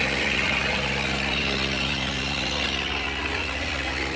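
Mahindra Arjun 555 DI tractor's diesel engine idling steadily.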